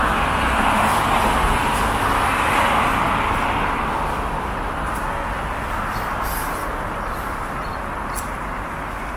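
City street traffic: the noise of a vehicle passing on the nearby road, loudest at first and slowly fading, over a steady low city rumble.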